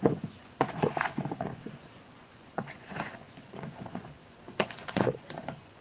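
Greek salad being stirred with a spoon in a bowl: irregular soft clicks and short wet scrapes as the chopped vegetables, olives and feta are turned over.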